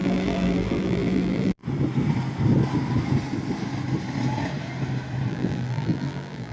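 Rice combine harvester's diesel engine running steadily at close range. After an edit cut about one and a half seconds in, a more distant engine drone carries on, lower in pitch and with a rougher rumble under it.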